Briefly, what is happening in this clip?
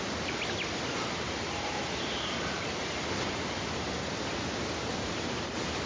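Steady rushing noise outdoors, with a few faint high chirps now and then.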